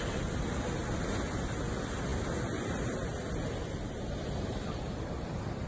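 Steady rushing of fast-flowing, foamy river water.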